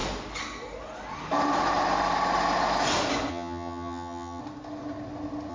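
Two-speed lift winch with a squirrel-cage induction motor starting up. There is a sharp clack at the start, then the motor spins up with a rising whine and settles into a steady hum and whine at running speed. A second clack comes about two and a half seconds in.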